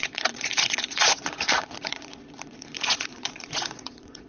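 A trading-card pack's wrapper crinkling and tearing as it is opened by hand, with the cards sliding out: irregular crackles, two louder ones between one and two seconds in.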